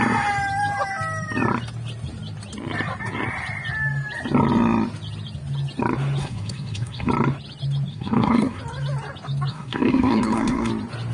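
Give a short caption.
Nursing sow grunting in a steady rhythm as her piglets suckle.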